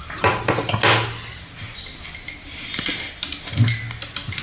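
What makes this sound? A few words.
sewing machine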